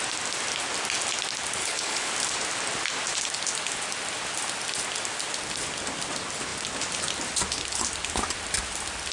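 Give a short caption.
Steady rain falling, an even hiss scattered with many small drips and splashes.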